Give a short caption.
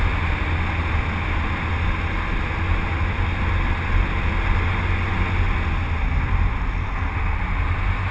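Steady wind and road noise over a bicycle-mounted action camera's microphone while riding in traffic, with a vehicle engine humming faintly underneath.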